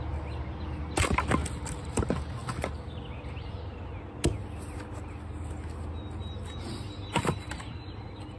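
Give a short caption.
Axe blows splitting knotty, crotchy red maple firewood rounds: about sixteen sharp chopping strikes at irregular intervals, some coming in quick pairs as the wood cracks apart.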